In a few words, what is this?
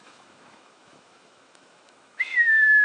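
whistle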